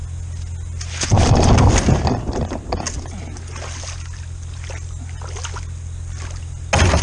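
A person slipping on a slimy concrete boat ramp and going down beside a kayak: a loud clatter of thumps and scuffing about a second in, dying away over the next second or so, then one short knock near the end.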